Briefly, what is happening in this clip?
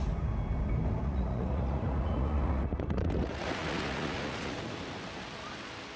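Car driving along a road, heard from inside: a steady low rumble of road and wind noise.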